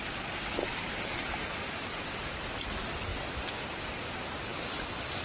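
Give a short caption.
Shallow river running over flat rock riffles: a steady rush of water with no break.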